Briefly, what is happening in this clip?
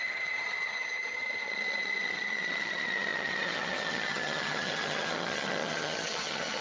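Boeing 747-400F cargo jet's four turbofan engines on final approach, passing low overhead.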